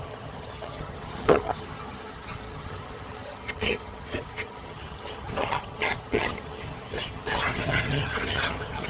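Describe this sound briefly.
Wooden spoon stirring and scraping a paprika-and-oil spice mix around a terracotta bowl.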